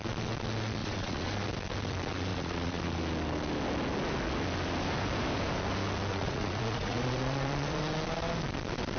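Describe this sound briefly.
Heavy wind rushing over the microphone of a racing scooter at speed, with the two-stroke Lambretta race engine underneath.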